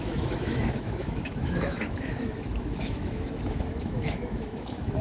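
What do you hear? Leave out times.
Indistinct chatter of passers-by, with a steady low rumble of wind buffeting the microphone.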